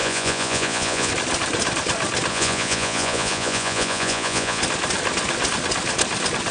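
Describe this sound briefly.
Several vintage Japanese stationary kerosene engines (hatsudōki) running together, a steady fast clatter of firing strokes and valve ticks.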